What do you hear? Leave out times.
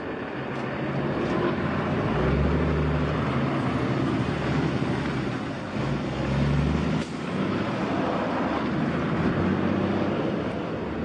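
Heavy truck towing a large trailer pulls away.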